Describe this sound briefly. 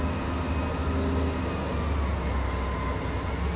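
Big diesel engines of a Caterpillar wheel loader and a Caterpillar haul truck running with a loud, steady low drone while the loader tips a bucket of stone into the truck's bed.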